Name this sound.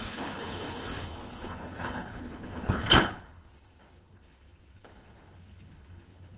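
train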